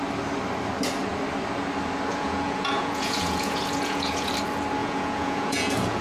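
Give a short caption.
Hot water poured from a frying pan into a karahi of cauliflower and potato masala.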